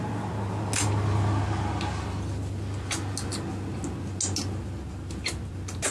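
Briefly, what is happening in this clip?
Mouth and finger smacks as chocolate is licked off the fingertips: short, wet-sounding clicks scattered unevenly, a dozen or so, over a faint low hum.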